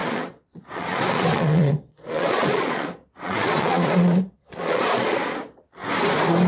Sound effects > Objects / House appliances
A wooden chair dragged along the ground. You can separate the sounds for a solo movement. * No background noise. * No reverb nor echo. * Clean sound, close range. Recorded with Iphone or Thomann micro t.bone SC 420.